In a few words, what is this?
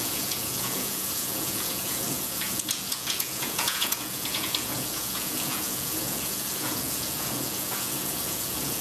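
running water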